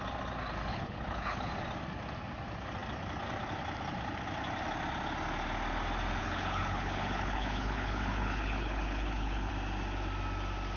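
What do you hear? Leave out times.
Diesel engine of a 2015 Freightliner Coronado truck tractor idling with a steady low rumble.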